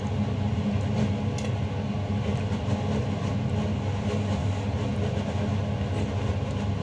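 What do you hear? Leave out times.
A steady low mechanical hum, like a fan or a running appliance, runs throughout. Scattered light clinks and scrapes of a fork and spoon against a stainless-steel pot sound over it.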